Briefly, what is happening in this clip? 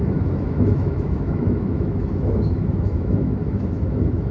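Rapid Marine Liner electric train running at speed, heard from inside the carriage: a steady rumble of wheels on rails with scattered clicks and knocks.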